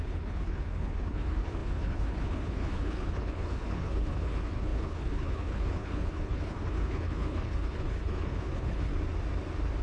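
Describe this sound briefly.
Steady low rumble of a car driving on city streets: engine and tyre noise.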